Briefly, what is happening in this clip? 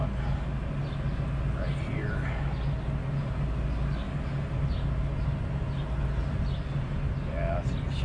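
Steady low drone of an idling diesel truck engine, with a few short faint chirps on top.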